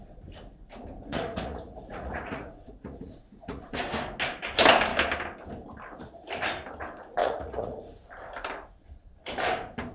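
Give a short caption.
Table football in play: an irregular run of sharp knocks and clacks as the rod figures strike the ball and the ball hits the table walls.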